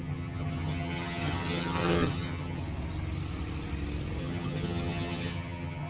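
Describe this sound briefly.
1990 Nissan 300ZX's V6 idling steadily, heard from inside the cabin.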